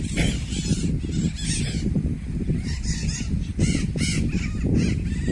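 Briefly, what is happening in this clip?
Grassland sparrow (tico-tico-do-campo) singing.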